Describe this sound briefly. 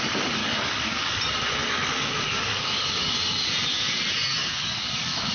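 Sawmill machinery running steadily.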